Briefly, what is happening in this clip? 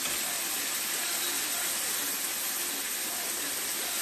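Turkey burgers and meatballs frying in a skillet, sizzling steadily.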